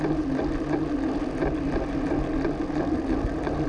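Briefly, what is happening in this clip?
Riding noise of a bicycle picked up by a camera mounted on its frame: a steady hum and rushing from the tyres and passing air, with a few sharp rattles from bumps, growing louder as the bike picks up speed.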